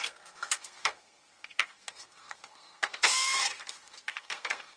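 Cordless drill/driver spinning screws out of a flat-screen TV's back cover: a short run of the motor's whine ends just after the start, and another lasts about half a second, about three seconds in, with small clicks and rattles of the screws between.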